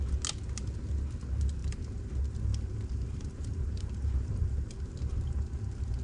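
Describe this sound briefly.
Fire in a fireplace crackling, with scattered small ticks over a steady low rumble.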